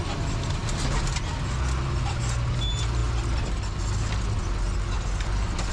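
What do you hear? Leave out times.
Bus engine running with a heavy, steady low drone, heard from inside the cabin, while the body clatters and knocks over a rough dirt road.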